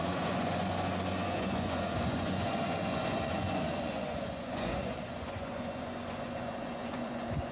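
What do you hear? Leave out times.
Caterpillar 140H motor grader's diesel engine running as the grader drives about, a steady note with a whine that drifts up and down in pitch.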